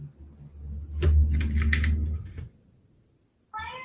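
Computer keyboard typing: a quick run of keystrokes about a second in, lasting about a second and a half, entering a terminal command.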